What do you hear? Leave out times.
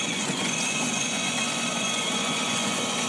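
Battery-powered children's ride-on toy car's electric drive motors and gearboxes whining as it drives.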